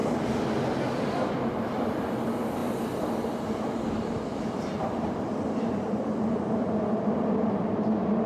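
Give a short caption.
Osaka Metro Tanimachi Line subway train pulling out of the station. The motor whine rises in pitch as it accelerates, and the wheel and rail noise grows steadily louder as the cars pass.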